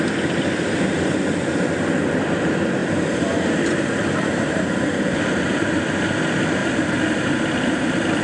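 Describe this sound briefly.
Steady, unbroken engine drone with a rushing noise over it.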